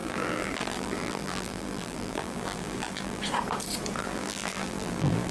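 Light handling noises as a glass perfume bottle is lifted out of its cardboard gift box: a few scattered clicks and rustles, with one dull thump, the loudest sound, near the end.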